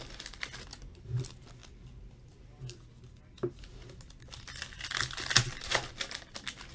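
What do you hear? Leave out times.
Foil hockey card pack wrappers (Upper Deck O-Pee-Chee Platinum packs) being torn open and crinkled by hand, in several bursts of crackling with quieter pauses between as each pack is opened and its cards pulled out.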